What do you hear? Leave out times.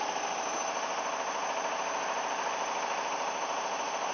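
Hoover Dynamic front-loading washing machine on its final spin at 1400 rpm, very unbalanced: a steady loud rush of the spinning drum with a high motor whine that slowly climbs in pitch.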